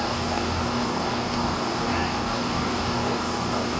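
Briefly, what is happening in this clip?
Air-conditioning unit running steadily with a constant hum, loud enough to compete with a voice.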